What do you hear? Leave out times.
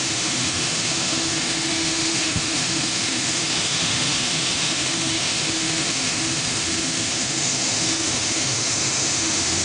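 Pulverizer-type atta chakki flour mill running while grinding grain: a loud, even machine noise with a steady hum and a high hiss over it.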